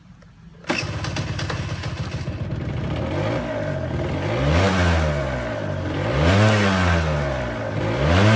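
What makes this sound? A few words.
scooter engine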